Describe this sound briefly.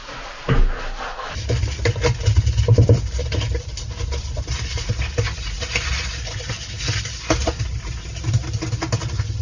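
A bathroom sink being scrubbed by hand with a sponge: irregular rough rubbing and scratching with scattered light clicks and knocks.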